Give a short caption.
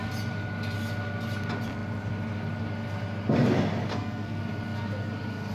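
Hydraulic oil press machine running with a steady motor-and-pump hum.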